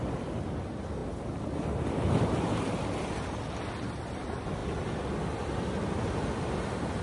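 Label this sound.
ocean waves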